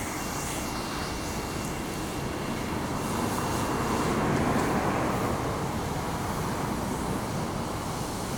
A Car Wash, Sacramento, CA, USA - Washing Cars During a Four Year Drought
Recorded on sidewalk outside of carwash. Used a handheld Sony ICD-UX533. This car was has self-washing stalls and the automatic kind. The primary sound heard is the dryer jets in the automatic automatic washing.
12 August 2015, ~14:00